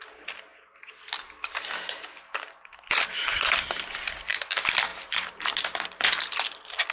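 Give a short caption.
A plastic packet of chair-assembly hardware crinkling and rustling as it is handled and opened, in irregular bursts with many sharp clicks.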